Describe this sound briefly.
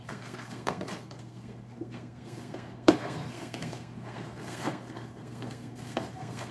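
Cardboard box being handled and opened on a lap: irregular scraping and rustling of cardboard.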